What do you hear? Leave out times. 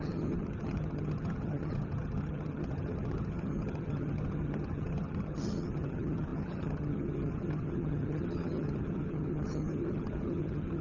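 Wind buffeting the microphone of an Insta360 ONE X2 camera on a gravel road bike going downhill at speed: a steady, loud low noise with no let-up.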